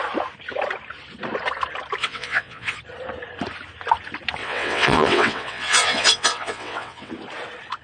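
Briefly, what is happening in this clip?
Seawater splashing and sloshing among shore rocks and pools while rocks are handled and lifted.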